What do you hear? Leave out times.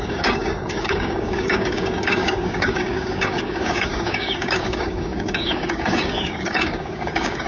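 Hand-crank winch on a purple martin gourd-rack pole.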